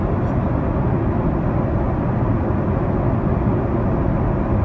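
Boeing 777 cabin noise in flight: a steady, even rush of airflow and engine noise.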